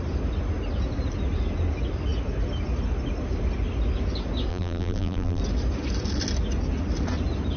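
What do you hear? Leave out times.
Outdoor ambience.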